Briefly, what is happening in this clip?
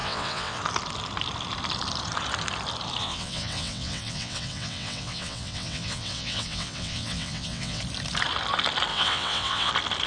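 Food sizzling as it fries in oil in a small aluminium camping pan on a portable gas stove, the sizzle changing abruptly several times.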